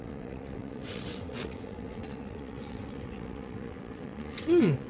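A knife slicing thin pieces from a salt-cured trout fillet on a wooden cutting board, faint over a steady low room hum. Near the end comes a brief, louder pitched sound that falls steeply in pitch.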